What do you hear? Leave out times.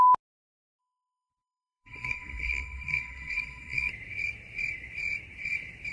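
A loud, steady test-tone beep.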